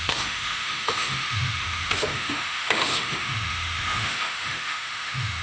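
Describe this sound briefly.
Oyster mushrooms and tempeh sizzling in a metal wok while a metal spatula stirs them, scraping and clicking against the pan again and again over a steady frying hiss.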